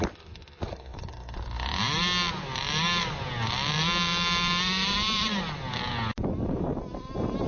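Supercharged two-stroke engine of an RC buggy: a sharp knock just after the start as the car tumbles in the sand, then the engine revving up and down and holding a steady high buzz. The sound cuts out for an instant about six seconds in, then the engine runs on over wind noise.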